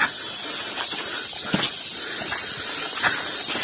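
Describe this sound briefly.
Footsteps crunching and scuffing through dry fallen leaves as several people walk a forest trail, with irregular crackles at walking pace.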